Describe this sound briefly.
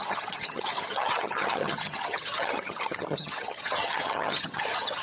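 Thick mud squelching and sloshing as a plastic toy truck is pushed and turned through it by hand, with many short, irregular wet smacks.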